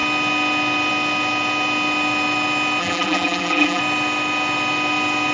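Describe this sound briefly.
Hydraulic press's pump motor running with a steady hum.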